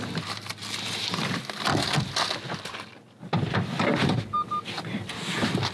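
Knocks, clunks and rubbing of a Hyundai Tucson's second-row seat being folded flat and pressed down by hand. A short double beep sounds about two-thirds of the way through.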